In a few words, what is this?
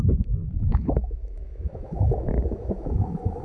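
water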